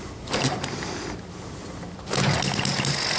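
A vertical hit-and-miss model engine being flicked over by hand about half a second in, then catching near two and a half seconds in. It fires in a quick run of sharp, irregular pops, with a steady high whine underneath.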